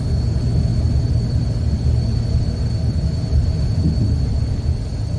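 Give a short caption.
Steady low rumble of a moving vehicle, engine and road noise heard while riding along a road.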